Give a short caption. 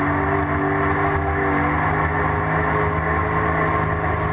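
Sea-Doo GTX personal watercraft engine running steadily while cruising, its note shifting slightly in pitch a few times as the throttle changes.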